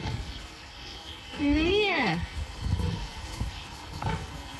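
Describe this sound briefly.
Domestic pig grunting and snuffling as it walks out onto the dirt, in short, low, rough sounds.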